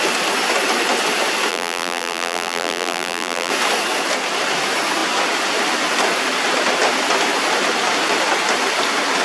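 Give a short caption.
Steady monsoon rain falling through a forest canopy and pattering on broad wet leaves, a dense hiss thick with small drop taps.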